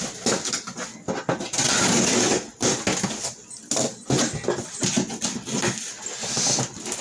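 Cardboard shipping box being opened by hand: scratching, scraping and rustling of cardboard and packing tape, with one longer, louder tearing scrape about one and a half seconds in and scattered short clicks and knocks.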